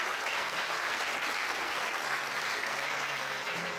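Large crowd applauding steadily, the clapping easing off slightly near the end.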